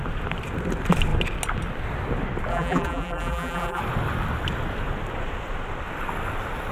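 Wind buffeting the microphone over choppy lake water, with small waves splashing. A few faint clicks come between about one and three seconds in.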